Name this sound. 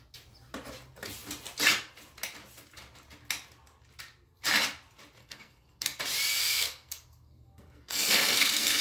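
drill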